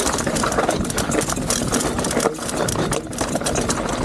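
Mountain bike riding fast down a rocky dirt trail: tyres rolling over stones and loose dirt, and the bike rattling and knocking over the bumps, under a constant rushing noise.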